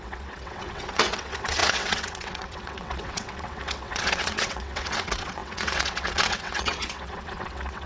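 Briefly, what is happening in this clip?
Kimchi stew being cooked in a pot on the stove: a steady cooking hiss with a low hum.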